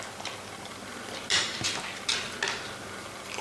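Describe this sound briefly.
Red plastic Kong Wobbler food toy being nosed and tipped by a dog on a wooden floor: the toy rocks and clacks with food rattling inside, in irregular clicks and knocks.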